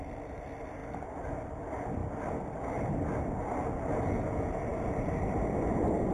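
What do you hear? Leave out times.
BMX bike being ridden along an asphalt street.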